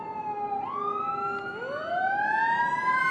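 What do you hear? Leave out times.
Fire engine sirens wailing in overlapping rising and falling sweeps.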